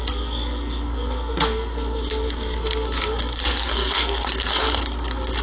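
Foil trading-card pack wrapper being torn open and crinkled by hand. Scattered crackles, then a cluster of louder crinkling between about three and five seconds in, sharpest about four seconds in, over a steady low hum.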